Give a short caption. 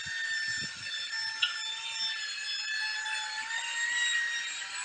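Electric trim router running at high speed with a high-pitched whine.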